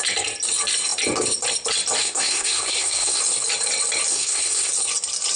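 Wire whisk scraping and clinking rapidly against a stainless steel mixing bowl as it works a dry, crumbly streusel mixture into crumbs.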